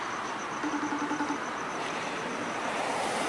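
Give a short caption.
Steady street traffic noise.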